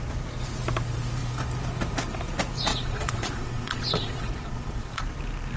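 A scattered run of sharp clicks and taps, three of them louder in the second half, over a steady low hum, with a small bird giving short chirps now and then.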